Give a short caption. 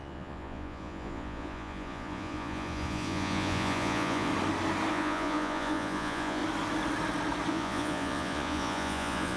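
East Midlands Railway Class 158 diesel multiple unit running past.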